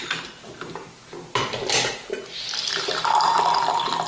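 A few light clinks of a porcelain gaiwan lid against its bowl. Then, from about two and a half seconds in, brewed tea pouring from the gaiwan into a glass sharing pitcher, a trickle that grows as the pitcher fills, after a quick infusion.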